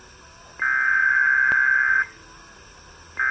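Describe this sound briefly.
Emergency Alert System SAME header data tones through a laptop speaker.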